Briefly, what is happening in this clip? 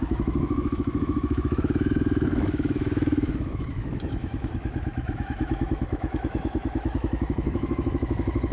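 Honda XL600R's single-cylinder four-stroke engine running under way, its revs rising and falling with the throttle.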